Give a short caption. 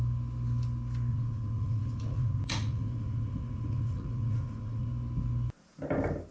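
Small clicks and knocks of hands and tool on the crossbow's metal and plastic parts as the bolt securing the riser to the stock is screwed in, over a steady low hum.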